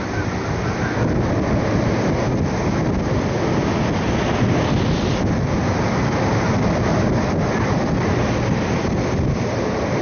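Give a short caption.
Hurricane wind blowing hard, a steady rush buffeting the microphone.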